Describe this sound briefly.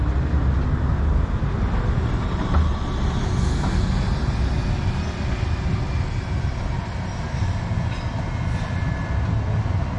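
Tram running on the rails.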